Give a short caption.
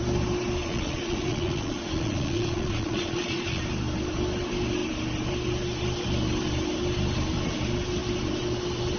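Sandblast cabinet at work on a rusty pressed-steel toy airplane part: a steady hum from the cabinet's machinery.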